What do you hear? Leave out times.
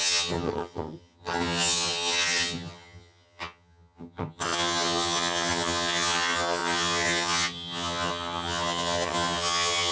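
Two short cuts from a compound miter saw.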